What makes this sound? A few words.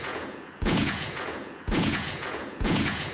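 pistol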